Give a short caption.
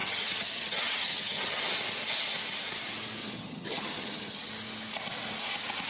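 Arc gouging along a steel plate seam to cut a groove before welding.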